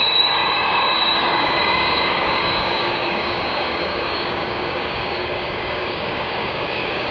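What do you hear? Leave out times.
GE CF6-80E1 turbofan of an Airbus A330-300 running at taxi power: a steady jet rush with a high fan whine and a few steady lower tones.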